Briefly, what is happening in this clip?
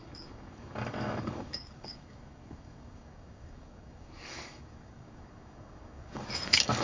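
Light metallic clinks and jingles in a few short clusters.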